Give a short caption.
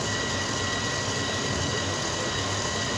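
Bowl-lift stand mixer running steadily, its beater working a thick butter-and-sugar vanilla cake batter; the motor gives an even, unchanging whine.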